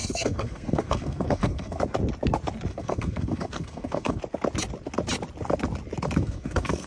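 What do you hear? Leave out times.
Hooves of Criollo horses clip-clopping along a trail, a dense run of hoofbeats from more than one horse.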